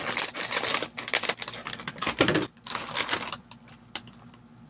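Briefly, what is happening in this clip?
Metallized plastic corn-chip bag crinkling and crackling in bursts as hands handle it, open it and tip the chips into a ceramic bowl.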